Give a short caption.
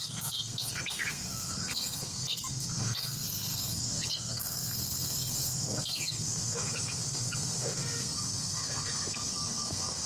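Steady high-pitched drone of insects.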